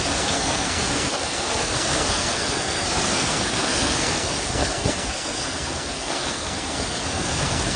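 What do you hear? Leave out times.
Derecho winds and driving rain: a continuous, heavy rushing noise of wind tearing through trees, with rain lashing down.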